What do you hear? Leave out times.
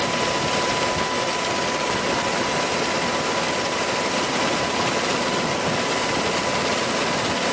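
Steady noise of a helicopter in flight, heard from aboard: an even rush with a constant whine running through it.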